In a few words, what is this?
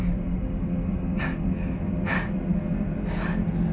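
breathing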